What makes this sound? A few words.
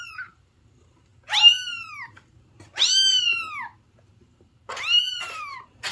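kitten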